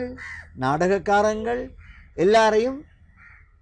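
A man's voice speaking in short phrases, with a crow cawing faintly a few times in the background during the pauses.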